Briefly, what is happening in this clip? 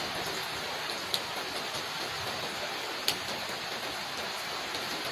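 Steady rain falling on wet paving, puddles and tree leaves, an even hiss.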